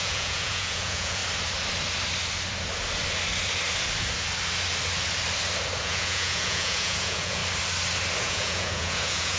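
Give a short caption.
C&O 1309, a 2-6-6-2 Mallet compound steam locomotive, hissing loudly with steam as it pulls away.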